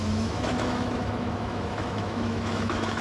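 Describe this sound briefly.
John Deere tracked excavator's diesel engine running steadily under hydraulic load.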